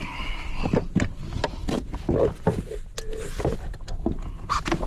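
Clicks, knocks and rattles of a bass boat's trolling motor foot pedal being handled and lifted apart, its plastic and metal parts knocking together in quick irregular strokes.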